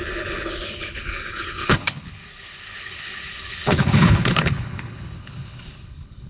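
A consumer firework canister shell exploding inside an HDPE mortar tube in a small wooden mortar rack. A steady hiss, a sharp bang about one and a half seconds in, then a bigger blast about two seconds later with a short crackling tail as the tube fails and blows the rack apart.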